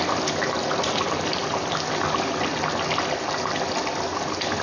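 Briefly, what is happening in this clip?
Potato-and-chicken curry gravy bubbling at a simmer in a pot on a gas stove: a steady bubbling hiss dotted with small pops.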